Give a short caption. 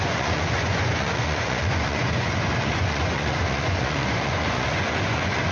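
Heavy downpour: dense, steady rain falling on a wet street, with low rumbles of thunder underneath.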